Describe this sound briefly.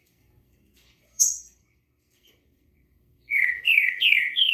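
Caged songbirds calling.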